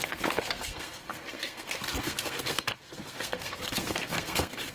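Paper rustling and crinkling as an old folded handwritten note is opened, with irregular clicks and light knocks of handling.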